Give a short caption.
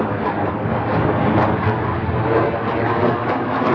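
F-15SG fighter's twin afterburning turbofans at full takeoff power as the jet lifts off and climbs away: a loud, steady jet rumble.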